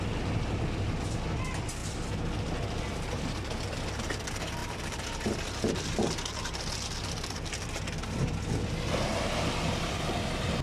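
Transit concrete mixer truck running with a steady diesel engine hum while wet concrete pours down its chute into a hopper. A louder rushing noise comes in about nine seconds in and cuts off suddenly near the end.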